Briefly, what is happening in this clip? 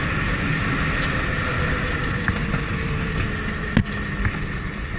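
Homemade 48-volt electric go-kart driving on an asphalt road, heard from on board.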